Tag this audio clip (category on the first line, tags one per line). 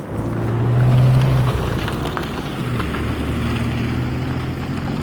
Soundscapes > Urban
Car
vehicle